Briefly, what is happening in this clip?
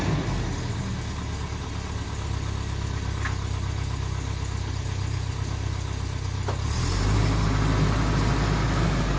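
Volvo 240's B230F 2.3-litre four-cylinder engine idling just after a cold start.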